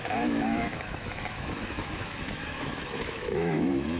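KTM 300 XC two-stroke dirt bike engine riding on and off the throttle. Revs are held briefly near the start, the sound is rougher with no clear pitch through the middle, and the pitch rises again near the end as the throttle opens.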